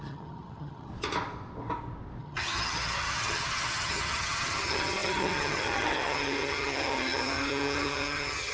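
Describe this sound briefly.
Two sharp knocks.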